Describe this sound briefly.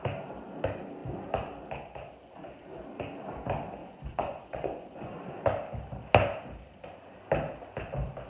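Soccer ball being juggled.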